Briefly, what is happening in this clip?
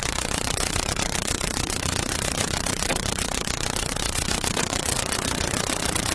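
Loud, harsh, steady hiss that fills every pitch, like heavy static, with a fast even crackle running through it and no let-up.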